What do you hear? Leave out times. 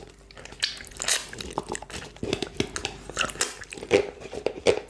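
Close-miked wet mouth sounds as coconut yoghurt is licked off fingers and eaten from the tub: a steady run of sticky lip smacks, sucking and tongue clicks.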